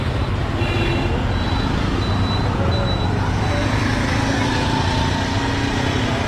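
Busy city street traffic at night: a steady, dense rumble of vehicle engines and tyres, with a few faint distant tones over it.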